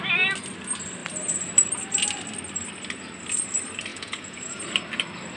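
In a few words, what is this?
cat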